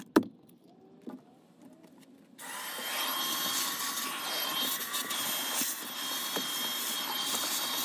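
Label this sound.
vacuum cleaner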